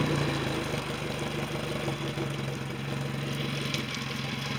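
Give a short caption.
Suzuki 150 outboard motor, just started, idling steadily on test run.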